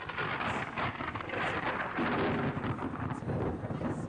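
Loud, continuous rumbling rush of noise like thunder with rain, starting abruptly.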